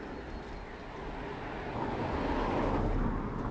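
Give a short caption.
A passing motor vehicle.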